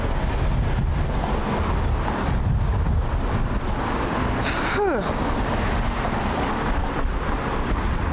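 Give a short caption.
Road traffic on a busy city street.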